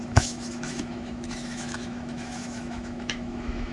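Tarot cards handled in the hand, one card moved off the front of the fan: a sharp click just after the start, soft sliding, and a lighter tick near the end, over a steady low hum.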